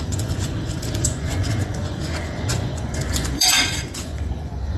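Paper cupcake liner crinkling and rustling as it is peeled off a cupcake by hand, with one louder short crackle about three and a half seconds in.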